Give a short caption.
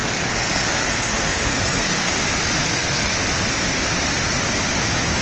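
The Great Falls of the Passaic River in flood: a loud, steady rush of falling and churning water.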